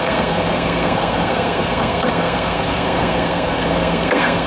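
A few light clicks of hands handling the plastic housing and controls of a Festool dust extractor, with one sharper click about four seconds in, over a steady background hum.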